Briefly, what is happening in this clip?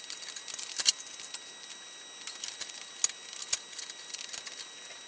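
Rustling and scattered light clicks and taps as a thick nylon tow strap is handled and wrapped around the pusher fan's metal frame and stand.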